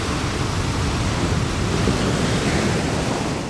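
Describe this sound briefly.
Wind on the microphone and surf on a beach.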